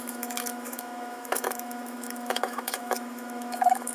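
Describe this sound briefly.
Small RC scale winch's electric motor, driven by a replica Warn remote winch module. It makes several short jogs, each winding down in pitch as it stops.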